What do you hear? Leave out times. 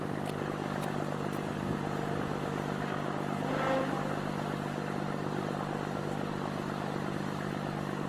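A ship's engine running with a steady low drone, with a few brief knocks over it.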